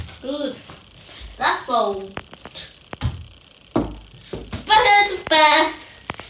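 A few short thunks of tennis balls thrown at plastic scoop cones on a sofa, between brief bits of children's voices. Then a child gives two loud, high-pitched, drawn-out shouts in the second half.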